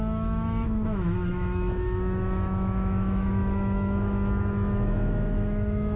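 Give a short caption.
NB Mazda Miata's four-cylinder engine at full throttle, heard from inside the cabin.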